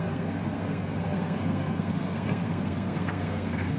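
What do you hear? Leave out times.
Diesel engine of a SANY crawler excavator running steadily as it loads soil into a dump truck, with a few knocks of earth and rock dropping into the truck's steel bed.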